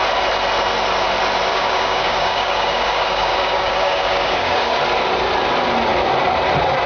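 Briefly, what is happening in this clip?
Bench-mounted power saw running steadily while cutting off a small piece of wood.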